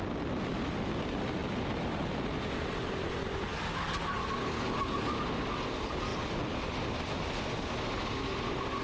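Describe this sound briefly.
Racing kart engine running at speed through a race lap, its note rising and falling a little with the throttle. Heavy wind and vibration rumble on an onboard microphone.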